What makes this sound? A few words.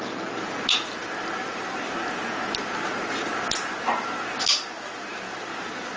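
pocket knife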